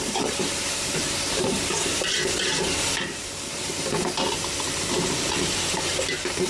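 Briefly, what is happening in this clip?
Chopped tomatoes, onions and green chillies sizzling as they fry in oil in a large metal pot, with a metal spoon stirring and scraping against the pot in quick, irregular strokes.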